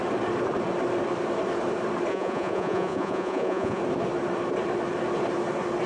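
Running noise heard from inside a Semboku Rapid Railway 5000 series electric commuter car moving at steady speed: wheels rumbling on the rails under a constant hum, with a few light clicks.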